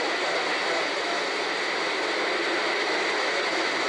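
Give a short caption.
Steady hiss of CB radio static with no one transmitting.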